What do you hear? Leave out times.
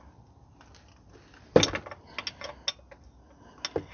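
Ring spanner clicking and knocking against the engine-oil drain plug under a car's sump as the plug is cracked loose and turned out: a handful of sharp metallic clicks.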